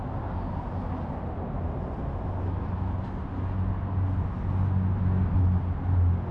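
Steady road traffic noise, a low engine rumble under a wash of tyre noise, swelling about four and a half seconds in as a heavier vehicle passes.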